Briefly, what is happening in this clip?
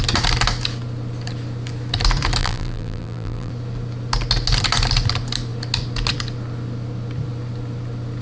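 Typing on a full-size backlit computer keyboard.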